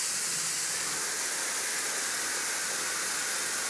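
A 1500 psi household pressure washer spraying steadily, its water jet hissing as it hits concrete.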